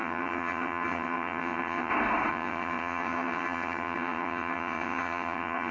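HF transceiver receiving on the 11-metre band, its speaker giving out a steady hiss of band noise with no highs and no deep lows.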